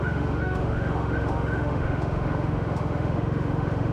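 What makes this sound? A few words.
siren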